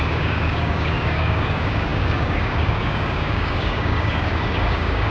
Pocinho, Vila Nova de Foz Côa, Portugal Mapa Sonoro do Rio Douro. Douro River Sound Map
Vila Nova de Foz Côa, Portugal, 21 February 2014, ~17:00